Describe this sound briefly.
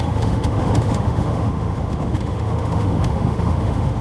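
Cessna 150's four-cylinder Continental O-200 engine and propeller running steadily at a constant power setting, with a few faint short clicks over the drone.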